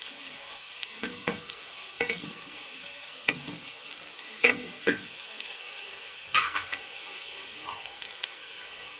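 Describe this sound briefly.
Ginger and garlic sizzling in hot oil with frying onions in a metal cooking pot, stirred with a wooden spoon.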